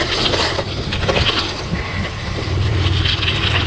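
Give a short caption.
Mountain bike riding on a dirt trail: rumble from the tyres and wind.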